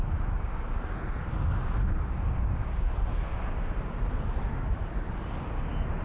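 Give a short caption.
Steady rumble of freeway traffic, swelling and easing as vehicles pass.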